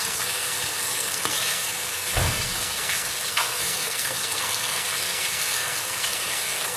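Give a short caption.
Boneless chicken pieces sizzling steadily in hot oil in a frying pan on a high flame, the water coming out of the chicken keeping it spluttering.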